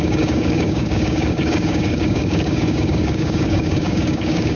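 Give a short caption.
Engine of a motorized outrigger fishing boat running steadily at one speed, loud and close.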